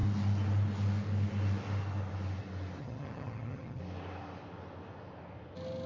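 Pilatus PC-7's PT6A turboprop engine and propeller as the trainer climbs away after take-off: a steady low drone with a hiss that fades as the plane recedes. Near the end the sound switches abruptly to a different, steady engine hum.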